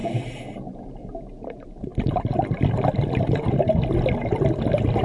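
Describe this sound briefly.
Scuba diver breathing through a regulator, recorded underwater.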